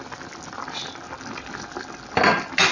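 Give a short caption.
Chicken curry in coconut milk simmering and bubbling in a pot.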